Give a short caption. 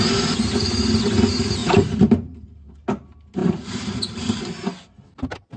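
20-volt DeWalt cordless drill boring down through the floor with a spade bit.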